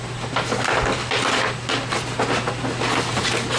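Cardboard shipping box being handled and its flaps opened: scattered, irregular rustles, scrapes and light clicks of cardboard.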